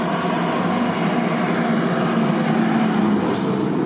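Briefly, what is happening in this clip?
Fire truck sirens.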